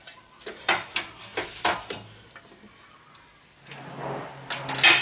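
Metal tools and suspension parts clinking and knocking while a castle nut and bolts are fitted to a new lower control arm. About four seconds in, a steady mechanical hum starts, joined by a few sharp clicks.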